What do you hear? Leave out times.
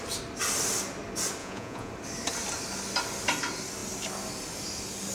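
Compressed air hissing at an open plastic injection mould: four short blasts.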